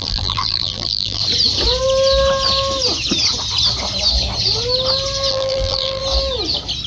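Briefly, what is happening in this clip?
A flock of chickens clucking as they feed, over constant high chirping.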